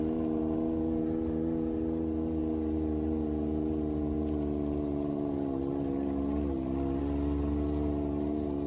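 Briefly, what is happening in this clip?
Side-by-side UTV engine running steadily at a slow trail pace, heard from on board.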